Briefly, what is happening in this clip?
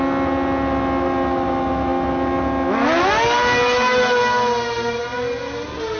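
Superbike engines revving.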